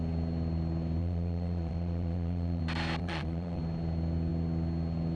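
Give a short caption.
Cessna 177 Cardinal's piston engine and propeller droning steadily in the cabin during the climb after takeoff. A few short clicks are heard through it.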